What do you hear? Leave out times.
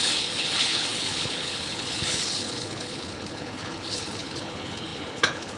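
Dosa batter sizzling on a hot nonstick tawa as it is spread in circles with the bottom of a small steel bowl.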